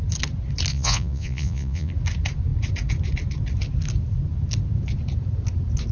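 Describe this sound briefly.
Guinea pig biting and chewing a piece of raw green pepper.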